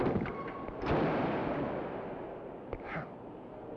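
Spring-loaded landing-gear leg of a full-scale Apollo Lunar Excursion Module mockup swinging out on its own once the release pin is pulled. It slams into its deployed, locked position with one loud clank about a second in, which rings and dies away over about two seconds.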